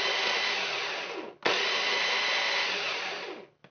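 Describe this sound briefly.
Braun electric chopper motor running in two bursts, chopping red chili peppers in its plastic bowl.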